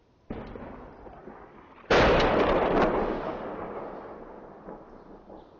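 Two artillery blasts during shelling: one under half a second in, then a much louder one about a second and a half later, each trailing off in a long rumble lasting a few seconds.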